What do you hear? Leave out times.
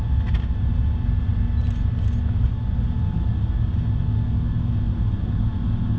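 Inside the cabin of an Airbus A350 taxiing on its Rolls-Royce Trent XWB engines: a steady low rumble with a few steady hum tones running through it, and a few faint clicks.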